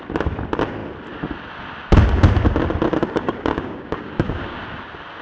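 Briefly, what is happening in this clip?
Aerial fireworks show: shells bursting overhead with booms and crackle.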